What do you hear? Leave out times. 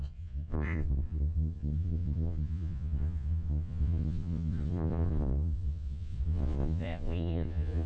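A duck call blown in two runs of quacking.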